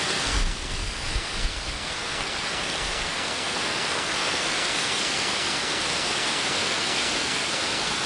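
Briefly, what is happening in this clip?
Severe thunderstorm: heavy wind-driven rain makes a steady, loud hiss, with strong wind gusts the speaker puts near 50 mph.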